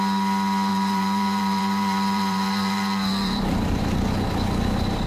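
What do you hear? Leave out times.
CNC router spindle running with a steady whine while a small insert end mill slots steel.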